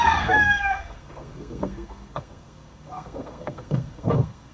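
A rooster crowing: one drawn-out call during the first second, dropping in pitch at its end. It is followed by scattered light clicks and knocks as wires and an amplifier board are handled.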